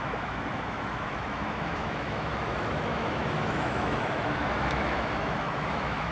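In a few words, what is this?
traffic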